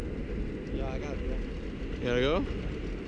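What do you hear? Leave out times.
Steady low rumble of wind buffeting an action-camera microphone on an open boat.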